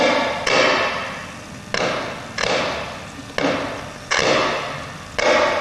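Sharp knocks from a sound sculpture's mechanism, each followed by a ringing decay of about a second. They come in pairs, four pairs in all, in a heartbeat-like rhythm.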